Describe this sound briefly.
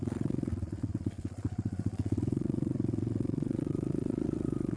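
Motorcycle engine running close by at low speed.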